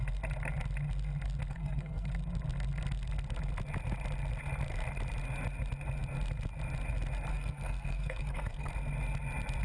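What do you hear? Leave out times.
Mountain bike riding fast down a dirt trail, heard through a camera carried by the rider: steady wind rumble on the microphone, with constant rattling and knocks from the bike and camera over the rough ground.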